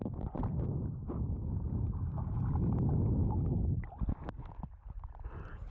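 Muffled rumbling and gurgling of water recorded with the camera held underwater, stirred by a swimmer's movements. It grows quieter about four seconds in, with a few knocks.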